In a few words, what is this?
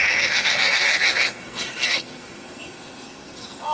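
horse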